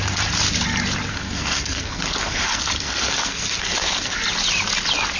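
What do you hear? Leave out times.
Wet clay mud being worked by hand: irregular soft slaps and squelches.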